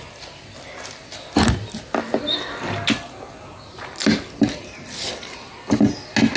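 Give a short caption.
Metal fork and spoon clinking and scraping against a ceramic bowl of noodles in a series of short sharp clicks.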